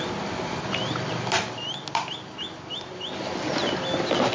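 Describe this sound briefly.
Scattered plastic clicks and knocks as the desk fan's plastic rear motor cover is handled and pressed onto the motor housing.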